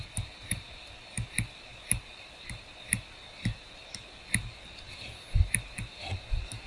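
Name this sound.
stylus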